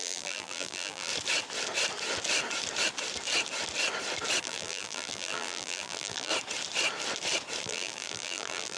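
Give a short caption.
Silky Big Boy Outback folding saw cutting into a thick, well-seasoned downed alder log with quick, steady back-and-forth strokes.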